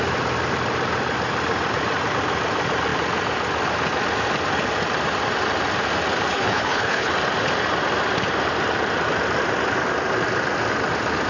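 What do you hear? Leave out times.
Several vintage tractors, among them a Ford, a Fordson and grey Ferguson tractors, running as they drive slowly past one after another, their engines overlapping in a steady, loud mix.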